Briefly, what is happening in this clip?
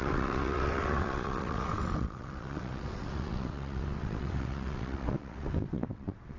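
Outboard motor of a small canal tourist boat running steadily, with wind and water noise.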